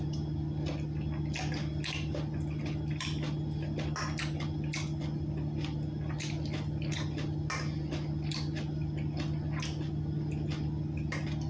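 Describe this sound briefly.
Metal spoon stirring and scraping raw fish salad in a stainless steel mixing bowl.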